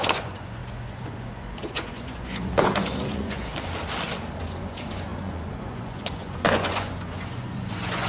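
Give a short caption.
Laminated car windshields lying on the ground being struck and crushed with a long-handled tool.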